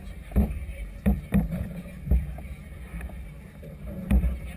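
Choppy harbour water slapping against the hull of a moored floating clubhouse: five irregular thumps over a low steady rumble.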